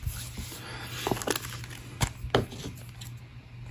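Sealed trading card promo packs being handled: quiet rustling of the wrappers with about five light, sharp clicks and crinkles.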